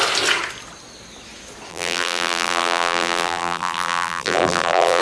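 Soy milk being scooped and poured, a steady splashing pour that lasts a couple of seconds, with a fresh splash starting near the end.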